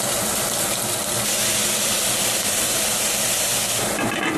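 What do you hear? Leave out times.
Sausage links sizzling in a nonstick frying pan, a steady hiss.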